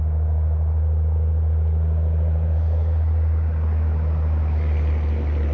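Propeller airplane engine droning steadily, a low hum that grows brighter toward the end.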